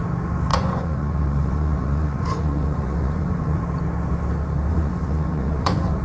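Mathri frying gently in hot oil in a steel pan over a medium gas flame: a steady sizzle over a low hum, with three short, sharp clicks.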